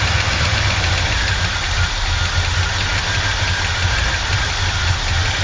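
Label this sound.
car engine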